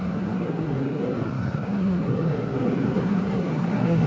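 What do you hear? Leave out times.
Small dirt bike engines running at low trail speed.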